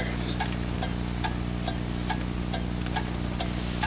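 Car turn-signal flasher clicking at an even pace, a little over two clicks a second, over a low steady hum.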